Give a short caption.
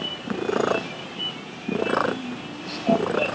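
Calico cat purring softly, close up.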